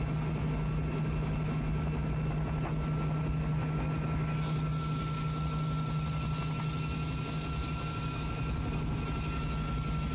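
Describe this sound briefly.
Bell 47 helicopter in flight, heard from inside its bubble cabin: its engine and rotor make a loud, steady hum with a thin, steady high whine.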